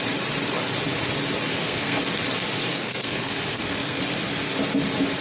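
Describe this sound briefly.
Semolina gulab jamun deep-frying in hot ghee in a steel kadai on a low flame.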